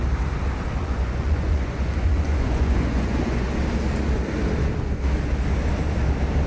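Steady low vehicle rumble with an even hiss above it, loud throughout.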